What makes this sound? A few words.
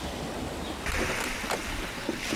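wind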